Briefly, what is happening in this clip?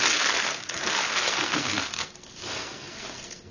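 Foil trading-card pack wrappers crinkling and tearing as packs are ripped open and handled by hand, in irregular bursts.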